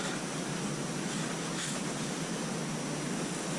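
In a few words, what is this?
room tone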